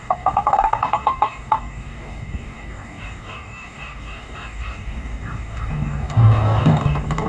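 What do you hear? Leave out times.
Night ambience.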